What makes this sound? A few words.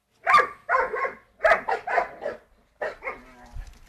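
dog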